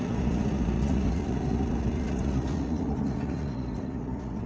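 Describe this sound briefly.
Running sound of a 2019 Isuzu Erga city bus (2DG-LV290N2) with its four-cylinder turbodiesel, a steady engine and drivetrain drone with a thin whine.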